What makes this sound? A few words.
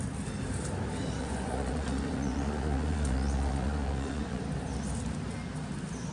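vehicle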